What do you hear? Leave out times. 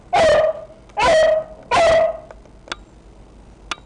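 A dog barking in short, sharp, high barks at another dog that is holding a bone.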